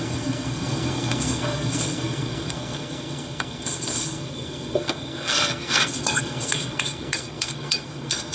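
A metal spoon scraping sauce across a pizza base in a pan, then about eight sharp clinks, roughly three a second, as the spoon taps the pan while vegetable toppings are spooned on. A steady low hum runs underneath.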